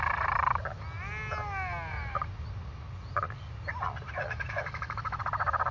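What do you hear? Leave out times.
Northern royal albatross sky-calling with its bill pointed skyward.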